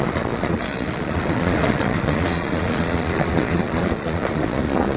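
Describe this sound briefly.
Freight train of boxcars and covered hoppers rolling past: a steady rumble of steel wheels on the rails, with short high-pitched wheel squeals now and then.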